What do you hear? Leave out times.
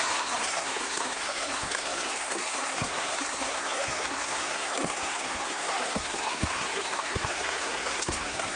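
A stream running steadily, an even wash of flowing water.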